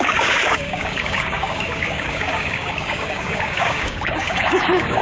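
A splash as a person slides into a swimming pool about half a second in, then water sloshing steadily around the swimmers.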